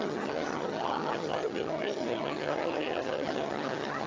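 Crowd chatter: many people talking at once close around, overlapping voices with no single clear speaker.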